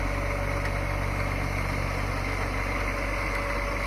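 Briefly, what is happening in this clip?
Caterpillar 14G motor grader's six-cylinder diesel engine idling steadily.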